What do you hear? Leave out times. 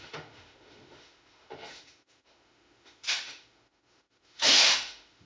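Masking tape pulled off the roll in two quick pulls.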